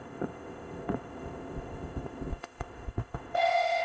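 Hiss from a PhoneMate answering-machine message cassette, with a faint hum and a few sharp clicks, a brief dropout, then near the end a loud half-second beep, one steady tone with many overtones: the answering machine's beep at the start of a recorded message.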